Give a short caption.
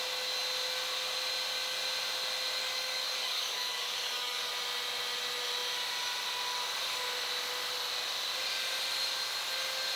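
A few knocks and clicks.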